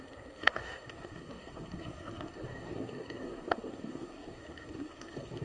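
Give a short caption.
Scuba diver's breathing recorded underwater.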